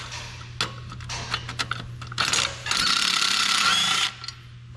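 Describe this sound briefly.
Hand tools clinking, scraping and rattling against metal engine parts in irregular bursts, over a steady low hum.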